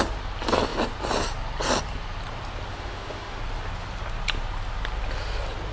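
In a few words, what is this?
noodle slurping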